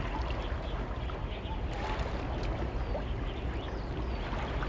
杉福漁港, Liuqiu Township - Waves and tides
Birds singing, Chicken sounds, Small fishing port, Small beach, Waves and tides
Zoom H2n MS+XY
2 November, 07:40